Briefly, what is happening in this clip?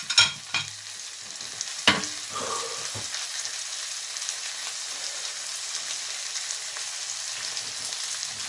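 Smoked haddock fillet frying in olive oil with garlic and chilli in a pan on a gas hob: a steady sizzling hiss.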